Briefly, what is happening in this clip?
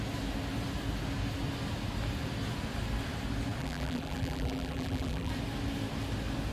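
Warehouse store ambience: a steady low hum and rumble, unchanging throughout.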